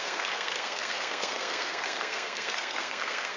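Audience of schoolchildren and adults applauding, a steady, sustained round of clapping.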